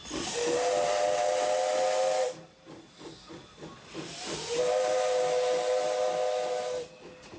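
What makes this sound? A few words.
steam locomotive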